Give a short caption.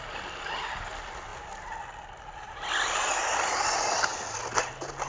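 Small 1:18-scale WLtoys 18429 RC buggy driving fast on asphalt, its tyres and drivetrain making a rushing noise.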